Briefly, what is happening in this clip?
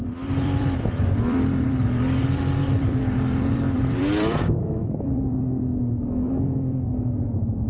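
Yamaha VMAX 600's three-cylinder two-stroke snowmobile engine running under way on the trail, mostly at a steady pitch.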